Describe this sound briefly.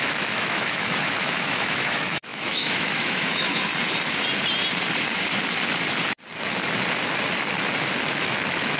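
Steady rain falling, a continuous even hiss, that cuts out briefly and fades back in several times.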